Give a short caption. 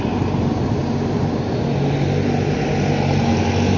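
New Flyer E40LFR electric trolleybus pulling away and driving off.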